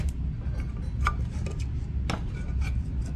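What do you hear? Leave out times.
A few sharp light clicks and knocks as a throwing bat is handled and lifted off the potter's wheel head, over a steady low hum.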